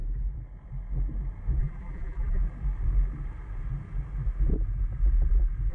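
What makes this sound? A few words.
rumble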